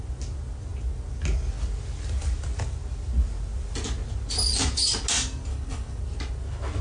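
Handling noise of a plastic pet carrier and a person shifting on the floor: scattered light clicks and rustles, with a short cluster of sharper clacks about four and a half seconds in, over a steady low room hum.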